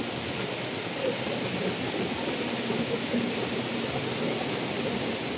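Rocky forest stream running over stones: a steady, even rush of water.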